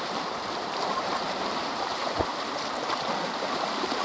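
Fast, shallow river water rushing steadily around the legs of people wading upstream through it, with the splashing of their steps. A single soft thump about two seconds in.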